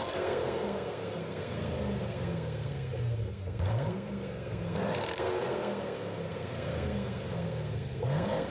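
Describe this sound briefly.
Chevrolet Camaro V8 through an aftermarket MGmotorsport exhaust with an X-pipe.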